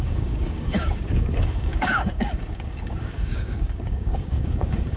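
Steady low rumble of a Chevrolet Colorado pickup driving on a mountain road, heard from inside the cab, with a person coughing once about two seconds in.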